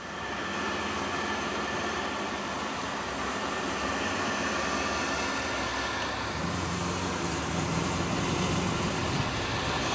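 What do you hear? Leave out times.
Corvette V8 engine running hard and accelerating.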